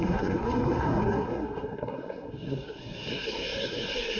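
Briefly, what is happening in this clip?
A scuba diver breathing through a regulator underwater.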